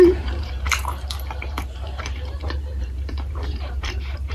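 A person chewing a mouthful of food with the mouth closed: soft wet clicks and smacks. It opens with a short hummed "mm", the loudest sound here.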